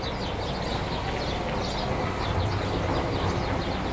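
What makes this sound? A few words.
birds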